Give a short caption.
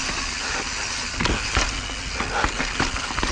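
Mountain bike descending rocky dirt singletrack: knobby tyres roll and crunch over dirt and rock, the bike rattles and knocks over bumps, and wind buffets the microphone with a constant low rumble.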